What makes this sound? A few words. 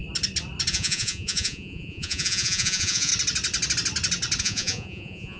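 sparrow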